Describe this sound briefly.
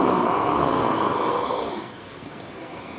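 A sleeping person snoring: two long, rattling snores.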